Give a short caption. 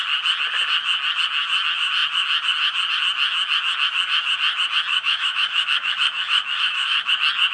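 Japanese tree frogs croaking in a dense, unbroken chorus of rapid, high, raspy pulses.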